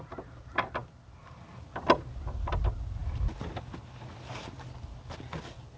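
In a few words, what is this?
hand tools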